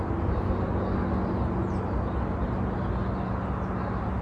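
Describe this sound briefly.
Steady low background hum of the outdoors, with a few faint, short high bird chirps now and then.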